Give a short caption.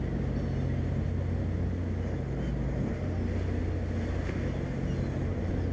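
Charter boat's engine running steadily underway: a loud, low, even drone under the rush of water and wind.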